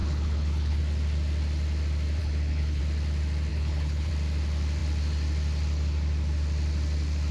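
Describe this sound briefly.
Standing diesel express train idling at the platform: a steady, loud low engine hum that does not change.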